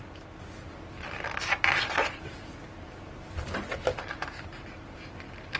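Paper rustling as booklet pages are handled and turned, with a few small taps and clicks about three and a half seconds in and two short rustles near the end.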